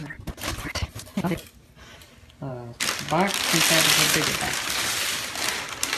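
Cardboard shipping box being handled and opened, with a few knocks and scrapes, then about three seconds of loud rustling and crinkling of the paper packing inside it.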